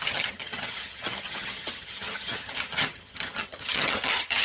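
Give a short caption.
Thick plastic wrapping crinkling and rustling in uneven bursts as hands grip and pull at it around a rolled, vacuum-compressed mattress topper.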